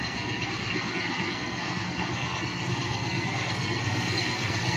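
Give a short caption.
Diesel freight locomotive approaching, its engine running with a steady low throb that grows steadily louder.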